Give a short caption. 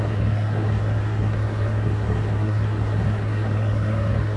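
Semi-truck diesel engine idling steadily, heard from inside the cab.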